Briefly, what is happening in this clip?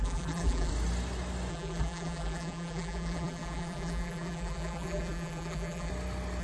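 Miller Trailblazer 302 gasoline welder-generator starting up.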